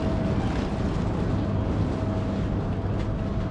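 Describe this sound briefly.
Steady low mechanical hum of a large airport baggage hall, ventilation and machinery, with a faint steady whine and a few light ticks of footsteps.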